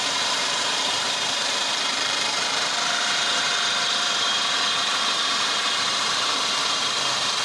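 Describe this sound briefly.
Large water-cooled circular saw blade grinding steadily through a big block of black granite, a continuous high-pitched cutting noise with water spraying off the blade.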